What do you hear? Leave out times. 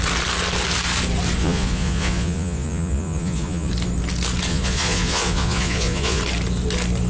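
Foil trading-card packs being torn open and their wrappers crinkled, with cards handled and set down on a stack.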